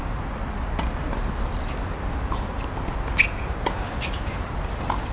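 Tennis rally on a hard court: several sharp pops of the ball off the racket strings and off the court, the loudest about three seconds in, over a steady low rumble.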